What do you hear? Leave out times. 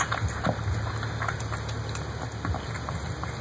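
A cat eating from a bowl: irregular short clicks of chewing and mouthing food, over a low steady hum.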